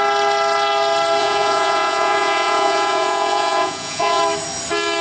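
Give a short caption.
Multi-chime air horn on the lead locomotive, Union Pacific #2002, an EMD SD70ACe, held long and loud as the train approaches and passes.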